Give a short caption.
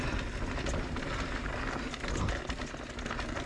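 Riding noise of a Mondraker Crafty Carbon R electric mountain bike on a dirt trail: tyres rolling over the ground, the bike rattling and wind on the microphone, with a steady low hum and a few sharp thumps over bumps.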